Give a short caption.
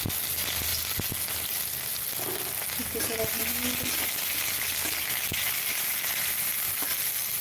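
Sliced onions frying in hot ghee in a steel wok: a steady sizzle, with now and then a click of the stirring spatula against the pan.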